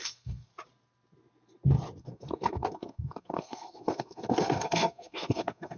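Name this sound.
plastic wrap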